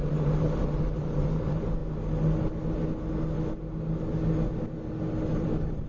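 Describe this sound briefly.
Car engine running with a steady low rumble of road noise as the car is driven slowly along, its engine note rising and falling.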